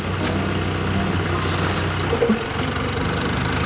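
Car engine idling steadily, with a short knock about two and a half seconds in.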